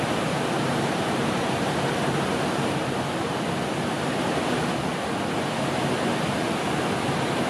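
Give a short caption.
Steady rushing airflow noise on an airliner's flight deck at cruise.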